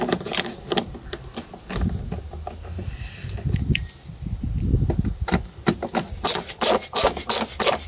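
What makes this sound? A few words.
ratchet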